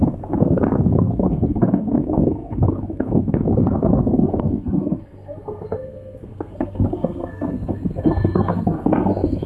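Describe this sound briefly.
Excavator running, heard from the operator's cab: a low engine hum under a dense, crackling rumble as the slope bucket scrapes and pushes loose soil along the slope.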